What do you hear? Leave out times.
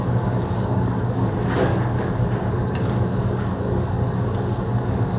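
Restaurant kitchen ambience.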